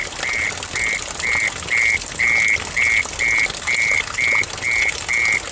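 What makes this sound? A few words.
mole cricket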